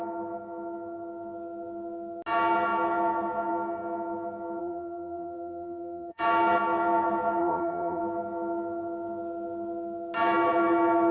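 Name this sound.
church bell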